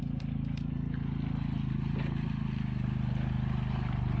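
John Deere Gator utility vehicle's engine running steadily as it drives through deep mud ruts, growing louder as it comes close.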